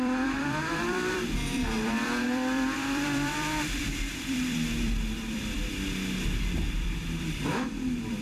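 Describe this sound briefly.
BMW E30's S50B32 3.2-litre straight-six engine driven hard, its pitch climbing and falling again and again as it is revved out, lifted off for corners and shifted, with brief sharp breaks at each lift or gearchange.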